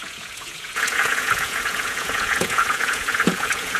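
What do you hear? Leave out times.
Chicken pieces frying in hot oil in a large metal pan, a steady crackling sizzle that drops abruptly to a low level and comes back several times, with a few faint knocks.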